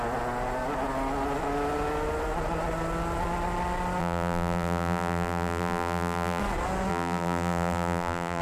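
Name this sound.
kart engine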